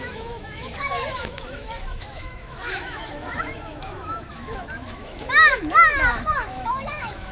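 Young children's voices playing and chattering, with two loud, high-pitched cries from a child about five and a half seconds in.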